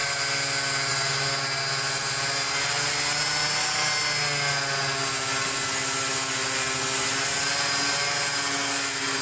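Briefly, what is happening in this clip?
Handheld electric angle grinder running with its disc grinding along a 5 mm acrylic sheet, the motor's whine wavering in pitch as the load changes.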